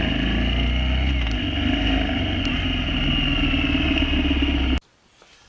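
A Yamaha Virago XV750's air-cooled V-twin engine running steadily while the motorcycle is ridden along the road. It cuts off suddenly about four and a half seconds in.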